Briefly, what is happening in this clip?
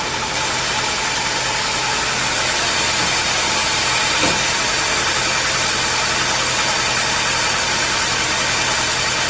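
Band sawmill running steadily, its blade sawing lengthwise through a teak log: a continuous hiss of cutting over the machine's low drive hum.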